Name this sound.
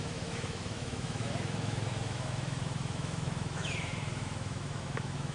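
engine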